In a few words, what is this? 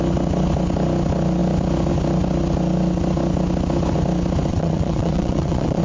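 motorcycle engine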